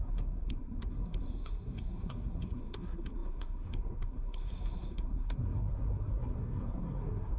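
A car's turn-signal indicator ticking steadily, about two to three clicks a second, over engine and road rumble inside the cabin. The ticking stops about five seconds in, and the engine rumble then grows louder.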